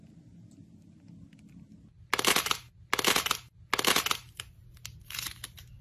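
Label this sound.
scissors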